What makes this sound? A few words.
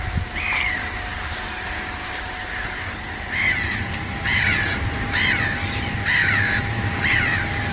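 bird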